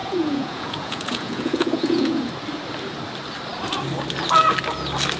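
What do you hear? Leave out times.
Farmyard fowl calling: short clucking calls several times.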